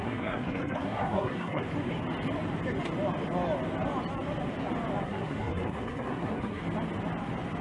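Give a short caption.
Chatter of people talking over the steady hum of an idling vehicle engine.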